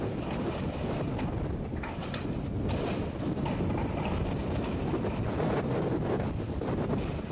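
Storm gusts buffeting the microphone in a loud, steady rumble, with scattered short clatters on top.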